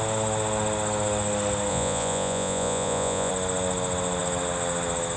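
Federal Signal 2001-130 rotating electromechanical siren winding down after its test, its steady tone sliding slowly lower in pitch. A steady high-pitched insect trill runs alongside it.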